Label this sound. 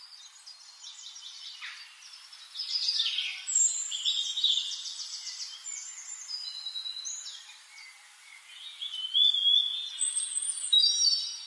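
bird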